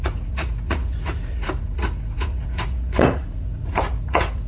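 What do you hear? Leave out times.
Chef's knife chopping onion on a wooden cutting board.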